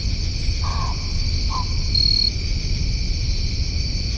Commercial Township, NJ, USA - deer field exclamations
Midnight forest-field setting. Deer hisses at meas I am nearby. Crickets, katydids chant. A pine barrens tree frog can be faintly heard honking in the distance (headphones for that). Something is crunching near my placed recorder. I believe this may be a turtle.
2 September 2016, ~01:00